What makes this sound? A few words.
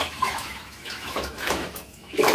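water splashing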